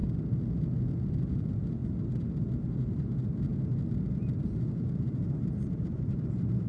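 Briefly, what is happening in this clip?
Steady low rumble of jet engines and rushing air heard inside the cabin of an Airbus A330-300 climbing after takeoff.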